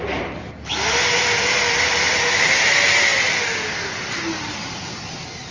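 A motor starts up suddenly with a loud hiss and a faint wavering whine. The whine then drops in pitch and the sound fades away over the last couple of seconds.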